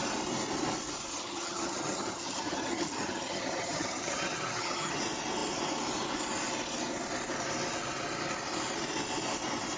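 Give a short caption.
Gas torch flame hissing steadily as it is played over an aluminum panhead cylinder head, heating it.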